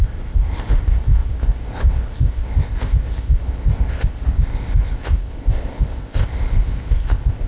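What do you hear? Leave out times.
A mountaineer's steady walking on the ascent.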